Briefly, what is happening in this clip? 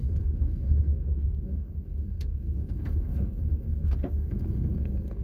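Cabin road noise of a Hyundai Elantra driving on an unpaved gravel road: a steady low rumble from the tyres and suspension, with scattered small clicks and knocks over the uneven surface.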